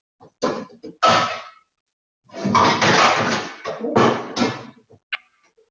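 A pot being fetched from a kitchen cupboard: a few separate clatters and bangs of a cupboard door and cookware, the longest run of them about two and a half to three and a half seconds in.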